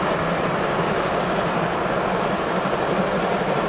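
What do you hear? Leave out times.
Steam-hauled passenger train running along the line, a steady, even running noise.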